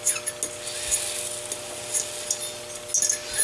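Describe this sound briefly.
Irregular light clicks, taps and rubbing of a soldering iron tip and fingers working on the metal pins of a glass 3-500Z transmitting tube as the pins are re-tinned, with a faint steady hum underneath.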